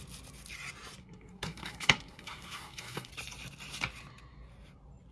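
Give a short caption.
Hands handling cardboard and paper packaging.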